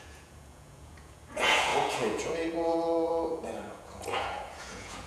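Men straining through a heavy set of barbell curls, giving effortful groans that start about one and a half seconds in. One long, steady groan is held just past the middle, followed by fainter straining sounds.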